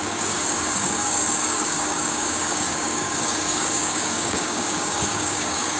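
Steady hiss with a faint low hum, the hiss growing stronger about half a second in, and a couple of light knife taps on a plastic cutting board around the middle.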